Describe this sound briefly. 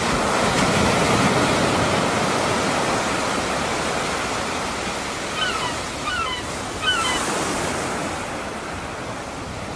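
Small waves breaking and washing on the shore, the rush swelling and fading slowly in long surges.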